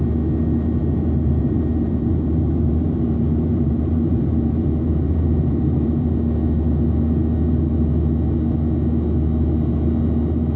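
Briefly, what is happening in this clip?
Jet airliner cabin noise during the climb after takeoff: a steady roar of the engines and rushing air, with a steady low hum and a thin high whine running through it.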